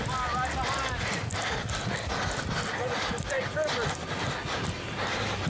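Several people shouting encouragement over a run of quick, irregular thuds, with two short raised calls about a half and three and a half seconds in.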